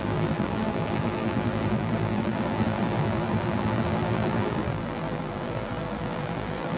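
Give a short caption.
Scania N230UD double-decker bus heard from the upper deck while driving, its five-cylinder diesel engine and road noise running steadily.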